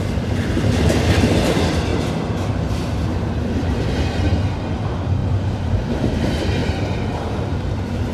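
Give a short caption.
Freight train of double-stack container cars rolling past close by: a steady rumble of steel wheels on the rails.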